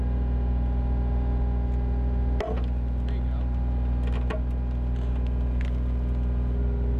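John Deere 35G mini excavator's diesel engine running steadily while its claw wrenches at a small cedar tree, the wood cracking and snapping several times, loudest about a third of the way in.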